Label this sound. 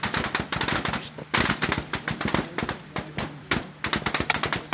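rifle fire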